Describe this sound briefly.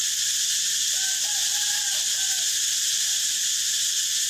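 Cicadas buzzing in one steady, unbroken high-pitched drone.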